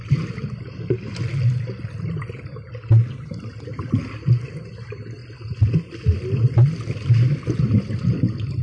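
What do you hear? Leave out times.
Underwater pool sound picked up by a camera's microphone sealed in a waterproof case.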